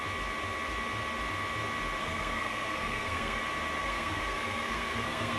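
Battery-powered CKEYIN pore vacuum blackhead remover running with its suction tip on the skin of the nose: a steady small-motor hum with a high whine.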